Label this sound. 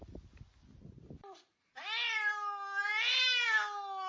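cat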